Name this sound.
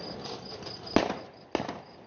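firework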